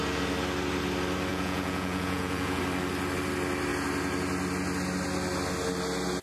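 Kubota B2601 compact tractor's three-cylinder diesel running steadily while mowing with its mid-mount rotary deck engaged. The sound cuts off abruptly near the end.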